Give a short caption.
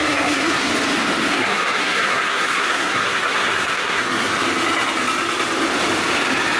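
Freight train of tank-container wagons passing at speed.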